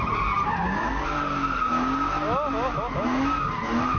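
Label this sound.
drift car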